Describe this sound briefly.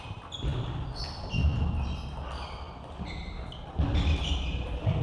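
Celluloid-type table tennis balls clicking off bats and tables, many short, sharp ticks from several tables in play in a large sports hall, with a few dull low thumps between them.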